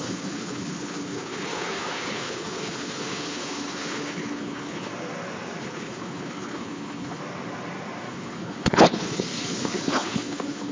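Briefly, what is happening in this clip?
Automatic car wash heard from inside the car: a steady rush of water and machinery.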